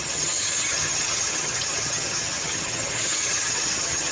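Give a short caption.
Band saw running steadily, cross-cutting square wooden sticks into short blocks.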